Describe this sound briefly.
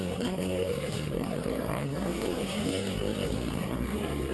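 Dirt bike engine under hard riding, heard from the rider's helmet, its revs climbing and dropping again and again with throttle and gear changes over a rough dirt trail.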